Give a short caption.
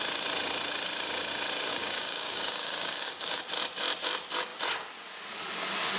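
Metal hand tools clicking and tapping as a wrench turns a bolt-type puller on a water pump pulley.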